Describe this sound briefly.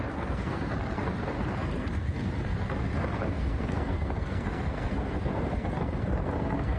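Wind buffeting the microphone over the steady running of a motor scooter's engine while riding at road speed.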